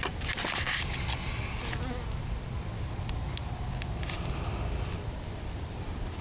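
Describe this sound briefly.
Insects droning steadily and high-pitched.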